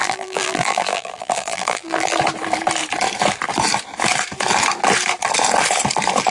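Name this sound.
plastic bag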